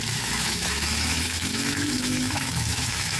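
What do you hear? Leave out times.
Carrot slices and potato chunks frying in oil in a nonstick pan, with a steady sizzle and scattered sharp clicks and taps of a plastic spatula against the pan.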